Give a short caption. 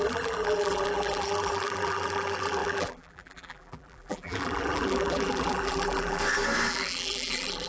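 Milling machine drilling down through the bronze bushes of aluminium bearing blocks: a steady motor whine that dips briefly in pitch as the drill bites.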